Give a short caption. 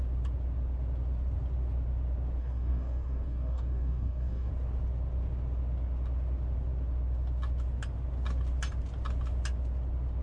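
Cab interior of a MAN TGX 470 truck at motorway cruising speed: the straight-six diesel and road noise make a steady low drone.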